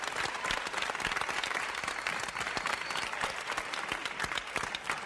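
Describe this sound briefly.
Crowd applause.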